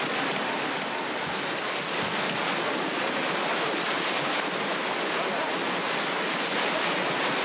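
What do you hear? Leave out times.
Heavy, steady rush of splashing water as a shoal of bluefin tuna thrashes at the surface inside a closed fishing net.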